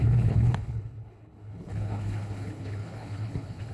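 Boat's outboard motor running steadily, with a sharp click a little under half a second in; the sound drops away briefly, then the motor hum returns at a lower level.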